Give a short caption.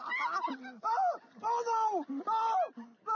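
A person yelling in distress: a rapid run of short vocal cries.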